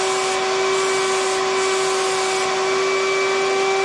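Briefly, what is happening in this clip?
A spray gun's motor-driven air supply running steadily with a constant hum. The gun hisses on and off in short passes as dye is sprayed onto a guitar body.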